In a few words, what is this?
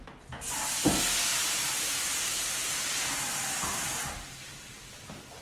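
water tap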